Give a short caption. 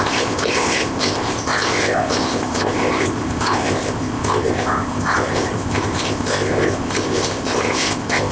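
Cow being milked by hand.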